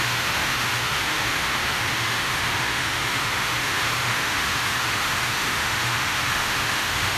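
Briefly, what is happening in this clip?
Small waterfall splashing over rocks into a pond.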